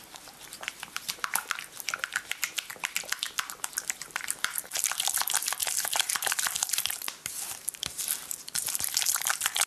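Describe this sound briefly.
Silicone spatula stirring melted chocolate and fresh cream in a glass bowl: quick ticking taps and wet scraping against the glass as the mixture comes together into a smooth, glossy ganache.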